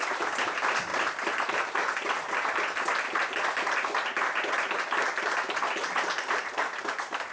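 Audience applauding steadily, many hands clapping at the end of a live talk.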